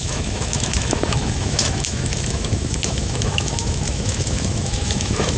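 Open wood fire crackling, with irregular sharp pops and snaps, over a steady low rumble.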